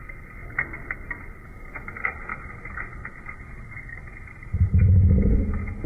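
Lump charcoal burning in a steel fire pit, with a few faint pops and crackles. About four and a half seconds in, a low engine rumble rises, eases off, and swells again near the end. It is the loudest sound.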